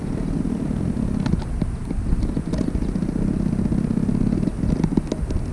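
A cicada stuck on a sticky catching stick close to the microphone, buzzing and fluttering as it struggles: a steady, rough low buzz with a few faint clicks.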